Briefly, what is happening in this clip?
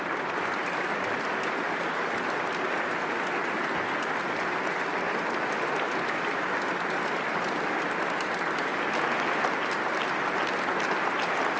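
A large audience applauding steadily without a break.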